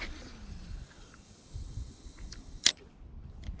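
A cast with a spinning rod: a swish as the rod swings through at the start, then a high hiss of line running off the reel for a second or two, and one sharp click about three seconds in.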